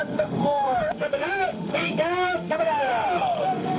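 A man's announcement over an airliner's cabin public-address system, over the steady noise of the aircraft cabin.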